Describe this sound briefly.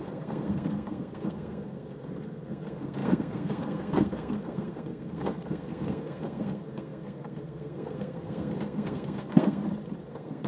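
Four-wheel-drive vehicle's engine running at low speed over a rough off-road track. Several sharp knocks and thuds from the body and suspension are scattered through it as it goes over bumps.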